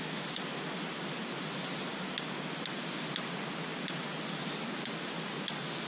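Rear sight elevation knob of a Fulton Armory M14 rifle being turned up one detent at a time: about nine sharp clicks at uneven intervals as the sight is raised from bottomed out toward 12 clicks up for zeroing.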